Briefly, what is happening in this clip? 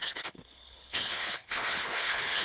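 Compressed-air blow gun on a workshop airline, blasting loosened dirt and carb cleaner off a lawnmower carburettor: three long bursts of hiss, the first stuttering in short pulses.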